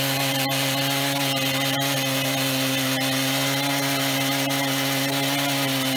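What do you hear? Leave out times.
Stihl MS 880 single-cylinder two-stroke chainsaw running at high speed in a chainsaw mill, ripping lengthwise through an oak log.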